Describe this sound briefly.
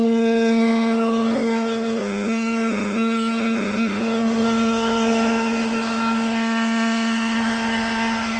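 Whitehead Junior planer thicknesser running on its single-phase 3 hp motor, with a steady hum and whine from the motor and cutterblock.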